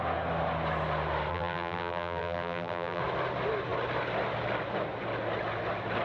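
Mixed formation of jet fighters and a propeller-driven warbird flying past: a loud, steady engine roar of jet noise with a piston-propeller drone, its low engine tones slowly dropping in pitch as the formation passes.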